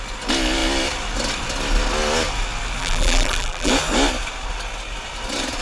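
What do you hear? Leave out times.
Dirt bike engine revving up and down as the throttle is worked on and off.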